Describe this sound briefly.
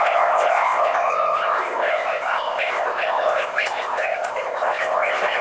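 A pack of boar-hunting dogs yelping and barking all at once, many voices overlapping in an unbroken, excited chorus.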